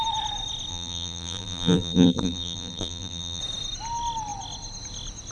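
Night ambience of crickets chirping in a steady pulsing trill, with a night bird giving a single falling hoot at the start and again about three and a half seconds in. About one and a half seconds in, a man's voice makes two short sounds, the loudest moments.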